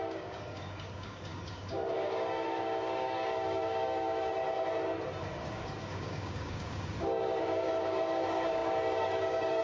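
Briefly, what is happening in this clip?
Freight locomotive's air horn, several notes at once, blowing the grade-crossing signal of long, long, short, long blasts and starting the pattern again as the train approaches.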